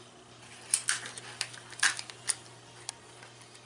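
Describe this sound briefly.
Plastic magnetic building tiles clicking against each other and the table as they are handled and snapped together, about eight sharp, irregular clicks.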